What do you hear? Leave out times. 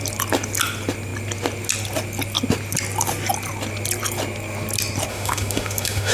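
Close-mic chewing and biting of black grapes dipped in peanut sauce: many short wet clicks and crunches.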